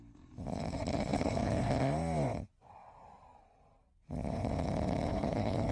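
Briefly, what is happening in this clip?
Sleeping tabby cat snoring.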